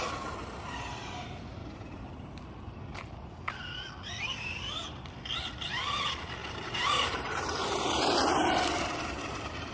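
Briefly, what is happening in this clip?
Helion Invictus 4x4 electric RC car making three high-speed passes, its motor whine and tyre noise swelling and fading each time.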